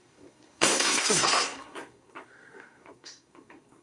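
A glass light bulb drops and shatters on a hard floor about a second in, a sudden crash lasting under a second, followed by scattered small clinks of glass pieces settling.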